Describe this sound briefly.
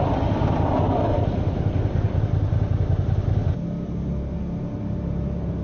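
Sport motorcycle riding through on wet pavement: engine running under a loud hiss of tyre spray.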